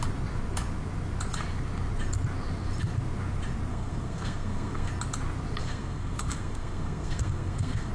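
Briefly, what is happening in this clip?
Computer keyboard keys and mouse clicks, scattered irregular taps, over a low steady hum.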